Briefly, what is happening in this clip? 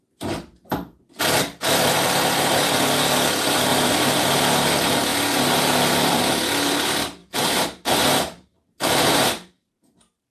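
Cordless drill driving lag bolts through a steel barn-door rail into the wall studs.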